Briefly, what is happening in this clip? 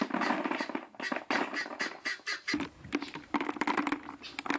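Farmyard fowl calling.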